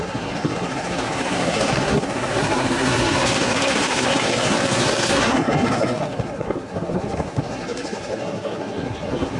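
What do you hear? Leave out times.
Passenger train hauled by a diesel locomotive passing close below.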